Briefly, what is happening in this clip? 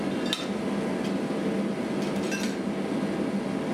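Hand hammer striking hot pattern-welded steel on an anvil.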